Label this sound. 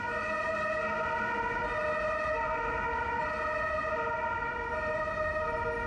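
fire engine siren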